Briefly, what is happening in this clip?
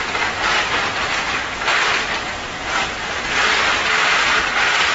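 Wheels of a long train of freight covered hopper cars rolling over the rails, heard faintly as an uneven hiss with clicks and clatter that swells and fades as the cars pass.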